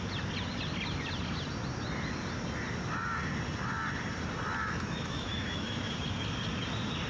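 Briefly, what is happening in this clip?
Outdoor ambience: a steady low background noise with scattered short bird calls, some coming in quick runs of several calls.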